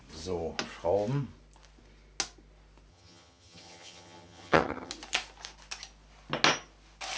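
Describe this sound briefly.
Drill boring a hole through an MDF board with a spiral wood bit. It revs in short bursts.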